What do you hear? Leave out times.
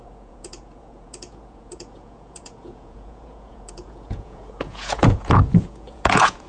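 Cardboard trading-card hobby boxes being handled and opened.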